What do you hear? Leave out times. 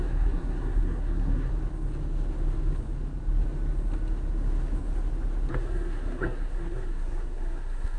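Steady low rumble of a car driving on a wet road, heard from inside the cabin, with a few short squeaks in pairs.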